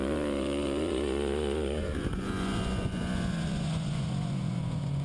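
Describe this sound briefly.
Kawasaki Ninja 650R's parallel-twin engine at track speed, its pitch climbing and falling in long sweeps as the throttle is opened and rolled off through the corners, with wind rushing over the fairing-mounted camera.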